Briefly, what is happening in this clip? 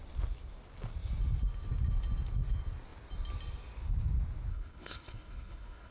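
Gusty wind rumbling on the microphone.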